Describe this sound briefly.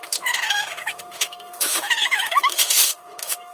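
A spoon and a metal spatula clicking and scraping irregularly on a metal griddle as crema is spread over sopes and they are lifted off, over a faint steady tone.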